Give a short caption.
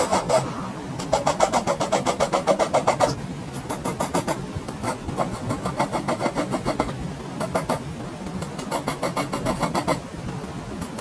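Graphite pencil scratching across drawing paper in quick repeated hatching strokes.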